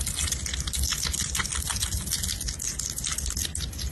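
A pet African pygmy hedgehog chewing a mealworm: faint, quick, irregular crunchy clicks, several a second.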